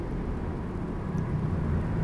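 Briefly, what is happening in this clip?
A low, steady background rumble, like an engine or traffic, growing slowly louder; no clear clicks stand out above it.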